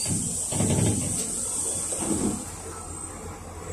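Loud hiss of compressed air released by the pneumatic system of a PAZ 320540-22 bus, heard from inside the passenger cabin; the hiss fades out about two and a half seconds in, over the steady low hum of the running bus and a few low knocks.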